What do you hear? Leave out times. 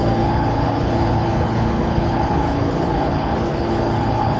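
A subway train standing at the platform, its on-board equipment giving a steady hum of several fixed tones.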